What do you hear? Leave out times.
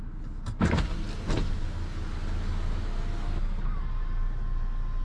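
Cabin of a stationary 2021 Audi Q5: a steady low hum throughout.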